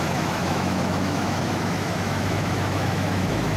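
A BMTA city bus driving through floodwater, its wheels throwing up a steady rushing spray over the low hum of its engine.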